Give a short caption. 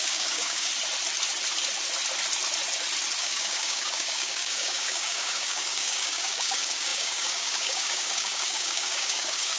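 Shallow river water trickling and running steadily over rocks.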